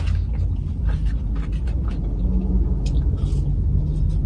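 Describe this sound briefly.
Close-miked chewing of McDonald's french fries: soft, irregular crunches and mouth sounds over a low steady hum.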